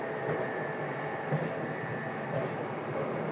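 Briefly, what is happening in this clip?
Running sound inside the motor car of a JR East E233-7000 series electric commuter train at speed. The traction motors give a steady, even whine over the rumble of wheels on rail, with a few sharp knocks from wheels and track.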